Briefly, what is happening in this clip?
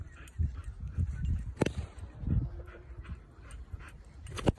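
A dog whining and yipping in short high notes, with several sudden sharp pops spread through: balloons bursting as a Bull Terrier bites them.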